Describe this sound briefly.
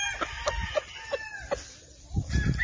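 Gamefowl roosters crowing, one long crow after another, about eight in all with short gaps between.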